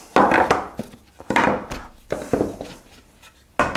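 Wooden speaker-cabinet panels knocking and clattering as a dry-fitted cabinet is pulled apart and the pieces are set down: about four bursts of knocks, roughly a second apart.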